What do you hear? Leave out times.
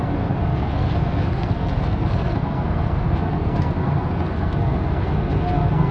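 Diesel generator engine running steadily: a low, even drone.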